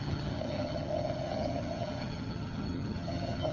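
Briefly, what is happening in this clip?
Isuzu Elf dump truck's diesel engine running steadily, its note shifting a couple of times.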